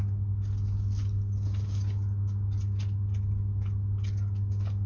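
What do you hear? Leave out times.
Chickens pecking and scratching: irregular sharp taps and a few short rustles, over a steady low electrical hum.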